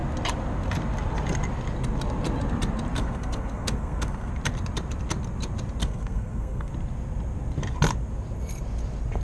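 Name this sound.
lockbox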